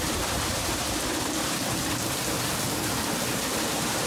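Heavy rain pouring steadily onto pavement and parked cars: an even, unbroken hiss, with a few faint sharper ticks of drops landing close by.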